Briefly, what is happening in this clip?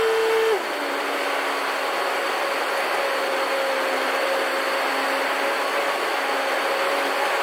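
Single-engine light aircraft's engine and propeller droning in the cockpit on the descent to the runway.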